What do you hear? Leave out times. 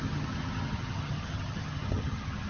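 1988 BMW E28 M5's 3.5-litre straight-six idling steadily soon after a boosted cold start, running really rich.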